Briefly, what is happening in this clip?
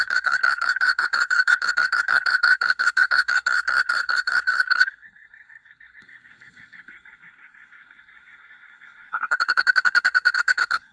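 A frog calling close by in long, loud trills of very rapid pulses at one steady pitch, stopping and starting again a few times. Fainter frogs keep trilling behind it during the gaps.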